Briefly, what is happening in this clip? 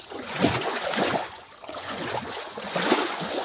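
Water sloshing and splashing in irregular surges as a person sits and moves about in a shallow, muddy pool, stirring up the water.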